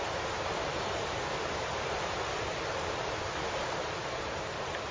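A whitewater river rushing steadily.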